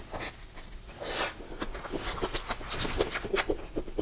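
Close-miked mouth sounds of eating soft mousse cake from a spoon: wet lip smacks and chewing clicks, coming quickly, about four or five a second, in the second half, with a short noisy hiss about one and a half seconds in.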